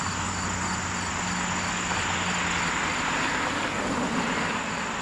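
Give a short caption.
Outdoor summer insect chorus: a steady high-pitched shrilling with an evenly pulsing trill, as from crickets.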